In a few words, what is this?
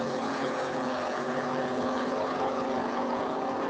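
race car engine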